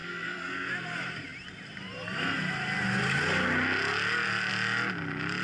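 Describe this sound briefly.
Off-road desert race trucks (Trophy Trucks and Class 1 racers) speeding past one after another on a dirt course. Their engines rev up and fall away with each pass. There are about six passes.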